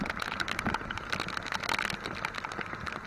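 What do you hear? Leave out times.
Heavy rain pelting the sea surface and a small wooden outrigger boat, a dense steady patter of drop impacts, over a steady drone from the moving boat's engine.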